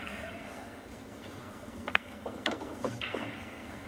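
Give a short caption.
Pool shot on a billiard table.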